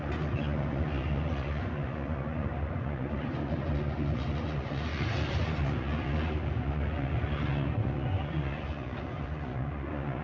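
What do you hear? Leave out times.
Intercity bus engine and road noise heard from inside the cabin while driving: a steady low hum that swells slightly now and then.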